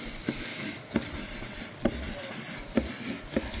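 A stylus writing by hand on a tablet surface: short scratchy strokes broken by light taps as the letters of a word are drawn.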